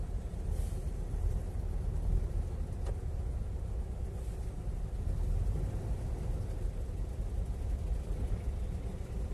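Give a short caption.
Volkswagen Beetle's air-cooled flat-four engine running while driving in traffic, heard from inside the cabin.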